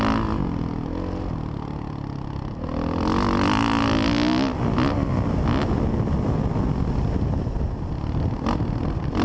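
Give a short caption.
Motocross bike engine under a riding rider, revving up and down as the throttle is opened and closed through the track's hills and turns, with short rattles and buffets.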